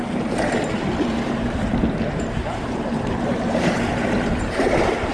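Wind on the microphone and choppy water washing against shoreline rocks, with a steady low hum underneath.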